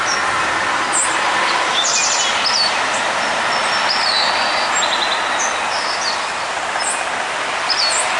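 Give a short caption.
Small birds chirping over and over in short, high calls, with a few quick buzzy trills, over a steady background rush that is the loudest sound.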